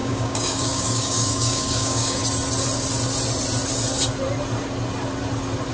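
Steel of a usuba knife's bevel being ground against a flat sharpening stone: a steady high hiss from about half a second in to about four seconds, ending with a short click, over the continuous hum of the sharpening machine.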